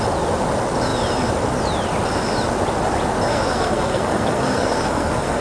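Bird calls over a steady low rumble. A short high whistled note repeats about once a second, with a few downward-sliding calls about one and a half seconds in and some brief chirps after.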